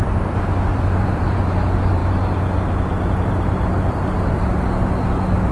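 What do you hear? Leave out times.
Steady outdoor background noise dominated by a constant low mechanical hum.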